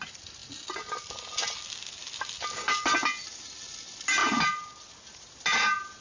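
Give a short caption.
Metal hook clanking against a cast-iron Dutch oven's bail and lid as the pot is turned on the fire.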